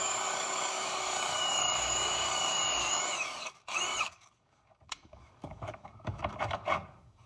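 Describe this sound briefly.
Electric drill boring through the plastic filter cap of a Hydro-Gear hydrostatic transmission.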